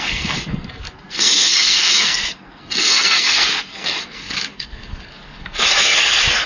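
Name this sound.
aerosol spray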